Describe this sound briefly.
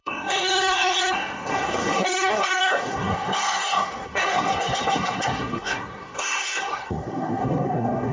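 A series of different train horns, several-note chime horns, sounded one clip after another in short toots and long held blasts, each a chord of several pitches.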